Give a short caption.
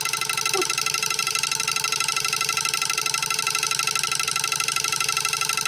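Homemade twin-coil vibrating switch buzzing steadily, with many high overtones. Its iron rod chatters rapidly between the contacts of two coils, making and breaking the circuit like an electric bell's interrupter.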